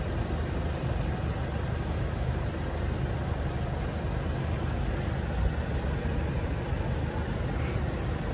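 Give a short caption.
Steady low rumble of road traffic and idling vehicles, even throughout with no train passing.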